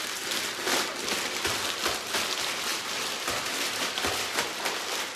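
Zip-top plastic bags full of food crinkling and rustling as they are squeezed and kneaded by hand to mix the ingredients, with a few dull thumps.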